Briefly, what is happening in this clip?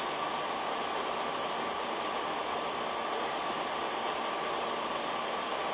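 Steady drone of an idling truck, unbroken and even in level.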